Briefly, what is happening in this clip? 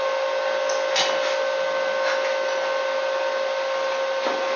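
Steady whine of a fan motor running in a small workshop.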